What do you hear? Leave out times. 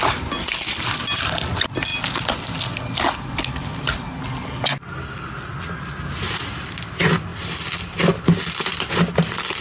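Slime being kneaded and squeezed by hand.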